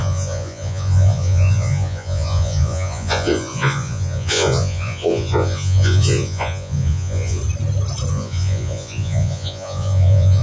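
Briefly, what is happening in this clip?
Chopped papaya and chicken simmering in water in a nonstick frying pan.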